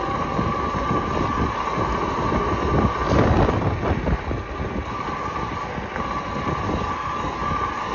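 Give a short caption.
Talaria electric dirt bike riding along a gravel path: a steady high motor whine over a constant rumble of tyres on gravel.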